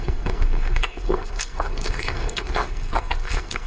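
Close-miked mouth sounds of a person biting and chewing braised meat off the bone: many sharp clicks coming irregularly, several a second.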